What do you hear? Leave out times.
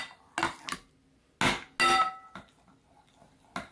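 A metal spoon clinking against a ceramic bowl, about fifteen irregular strikes, some with a short ring, as lumps of cream are crushed and stirred into condensed milk.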